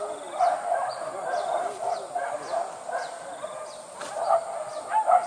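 Distant pack of hunting dogs barking and baying on a boar hunt, mixed with far-off shouting, over a steady high insect buzz and scattered bird chirps.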